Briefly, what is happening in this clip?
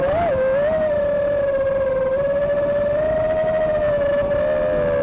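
Brushless motors of an FPV racing quadcopter (Dragonfly Hurricane 2207 2500KV spinning three-blade 5-inch props) whining loudly in flight, heard from the onboard camera. The pitch wavers with the throttle.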